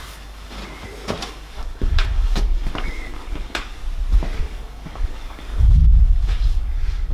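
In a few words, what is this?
rifle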